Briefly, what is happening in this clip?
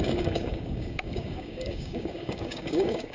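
A mountain bike rolling down a dirt singletrack, heard from the bike: a rumbling mix of tyre noise and wind on the microphone that swells and fades with speed, with a few sharp rattles and knocks as the bike hits bumps.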